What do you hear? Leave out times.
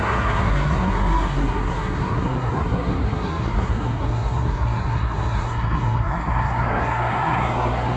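GEPRC CineLog 35 FPV drone's motors and propellers whining, the pitch rising and falling as the throttle changes, over a constant noisy rumble.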